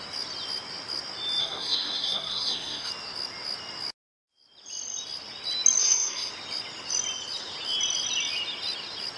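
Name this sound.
insects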